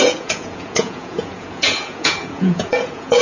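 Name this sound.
spoon and pan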